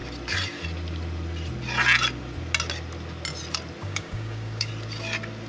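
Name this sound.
ladle stirring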